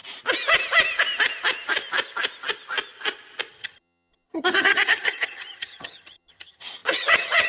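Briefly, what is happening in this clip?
High-pitched laughter in four bouts, each a run of quick pulsed giggles, separated by short silences.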